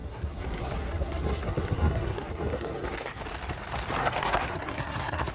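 Passenger speed boat under way: a steady low engine rumble beneath a rushing hiss of water and spray. The rush swells briefly about four and a half seconds in.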